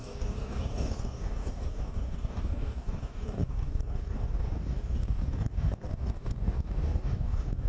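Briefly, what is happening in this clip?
Wind rushing over the microphone of a moving motorcycle, with the engine running underneath.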